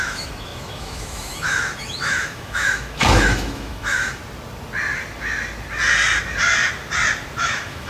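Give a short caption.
A flock of American crows cawing over and over, squabbling.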